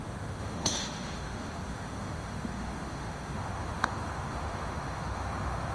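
A putter strikes a golf ball with a short, bright click about half a second in. A second sharp click follows about three seconds later, over faint outdoor background.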